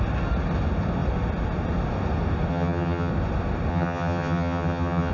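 Steady loud rush of the Rhine Falls' water pouring down close by, heard from an open tour boat, mixed with the boat's motor and wind on the microphone.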